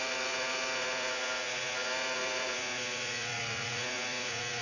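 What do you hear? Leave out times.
VA Banks Mills 0.25 cc miniature model diesel engine running steadily at high speed while its compression screw is adjusted.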